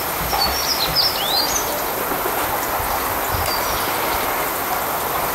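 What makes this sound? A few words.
bird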